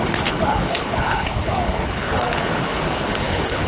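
Trekking pole tips clicking sharply and irregularly against the trail as hikers walk, a few clicks a second with the loudest about a second in.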